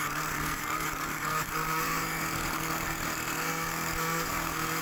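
Small brush cutter engine running steadily at an even speed, with an unchanging pitch.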